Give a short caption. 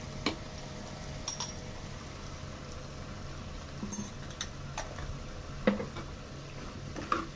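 Crab curry sizzling in a non-stick pan while a steel ladle stirs it, clicking and scraping against the pan at irregular intervals.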